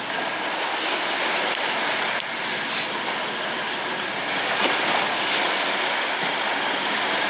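Steady hiss of choppy sea water washing in the harbour entrance, with two short sharp clicks about one and a half seconds in.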